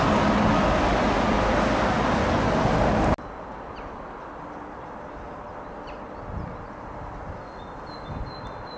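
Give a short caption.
A train passing close by: a loud, steady rush of wheel and rail noise.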